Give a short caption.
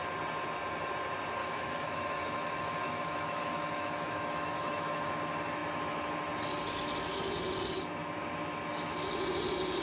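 Metal lathe running with a steady gear whine.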